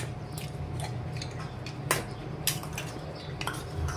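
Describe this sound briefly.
A small metal spoon clinking against a stainless steel spice tin while cumin powder is scooped out: a handful of sharp, scattered clinks over a steady low hum.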